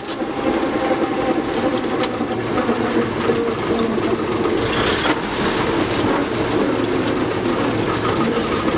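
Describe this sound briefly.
Engine of a 1927 bus running under way, heard from inside the passenger saloon.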